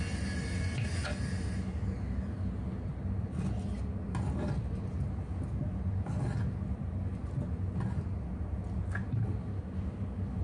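Kitchen knife cutting tomato on a wooden cutting board: scattered knocks and rubbing of the blade and hand on the board as the pieces are cut and gathered into a bowl.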